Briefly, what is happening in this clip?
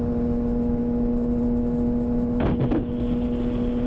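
Motorcycle engine running at a steady pitch, under heavy wind and road noise.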